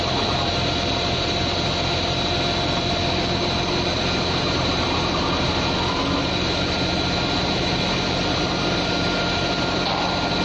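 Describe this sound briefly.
Vehicle engine idling steadily.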